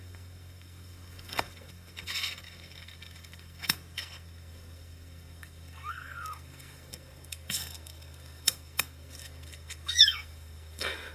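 Two-week-old kittens squirming and wrestling in a blanket-lined cardboard box: scattered scratches, rustles and taps of tiny claws and bodies, with two brief high mews, the louder a quick falling squeak near the end.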